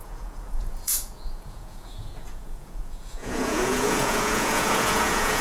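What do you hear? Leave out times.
A few sharp clicks.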